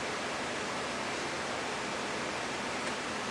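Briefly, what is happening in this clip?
Steady, even hiss of background room noise with no distinct events.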